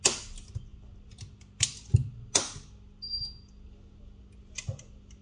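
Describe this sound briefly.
Irregular sharp clicks and taps of small hand tools and phone parts being handled during a smartphone teardown, over a steady low hum.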